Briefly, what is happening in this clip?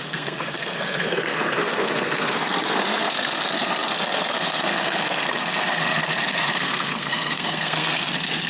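Small electric kick scooter ridden past.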